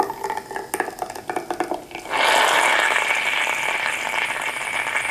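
Handpresso hand-pumped espresso maker releasing its shot: a few drips and small clicks, then about two seconds in a steady sputtering hiss as the coffee streams out under pressure into the glass.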